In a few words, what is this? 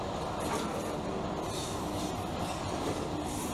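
diesel locomotive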